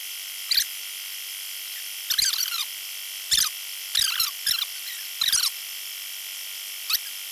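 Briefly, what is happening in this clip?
SMACO portable high-pressure electric compressor running as it tops off a PCP air rifle.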